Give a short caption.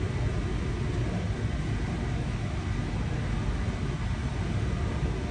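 Steady low rumble of a moving train heard from inside the passenger carriage: wheels on the rails and running noise, with a faint steady high tone over it.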